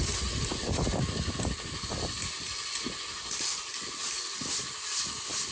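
Light clicks, taps and rubbing from hands handling and turning a brass rotary tattoo machine, scattered irregularly over a faint steady hiss.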